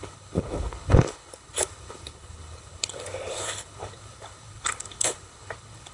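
Mouth noises from a hard Atomic Fireball cinnamon candy being sucked and worked in the mouth: scattered crunchy clicks of the candy against the teeth, the sharpest about a second in, with a soft breath a little after the middle.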